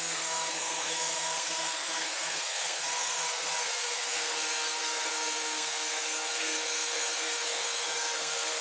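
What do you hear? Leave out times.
Angle grinder with a 4.5-inch flap disc running steadily and sanding rust and paint off the steel wing of a Mk2 Volkswagen Golf.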